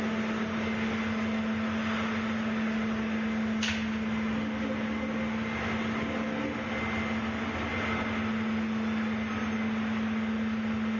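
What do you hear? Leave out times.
Car ferry's engines and machinery running with a steady, loud drone and an unchanging hum. Faint voices of disembarking passengers mix in.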